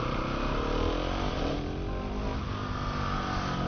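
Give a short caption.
Motorcycle engine running loud as the bike accelerates, its pitch rising and falling several times.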